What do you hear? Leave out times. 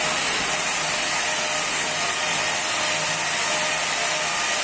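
Electric angle grinder running at full speed against the edge of a granite slab: a steady high whine with a grinding hiss.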